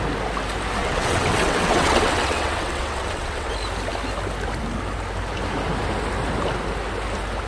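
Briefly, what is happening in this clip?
Small waves washing up onto a sandy beach.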